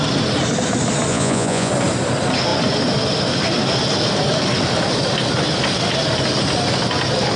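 Gas-fired live steam 16 mm narrow gauge model locomotive hissing steadily, with a few faint clicks later on.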